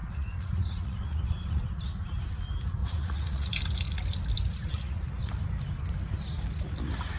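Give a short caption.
Water dripping and trickling into a tub as a wet cotton sheet is twisted and wrung out by hand, with irregular spells of splashing. A steady low rumble runs underneath.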